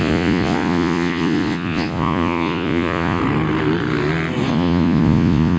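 Several motocross bikes racing, their engines revving up and down with wavering, overlapping pitches as the riders work the throttle; a brief dip in the engine sound about one and a half seconds in.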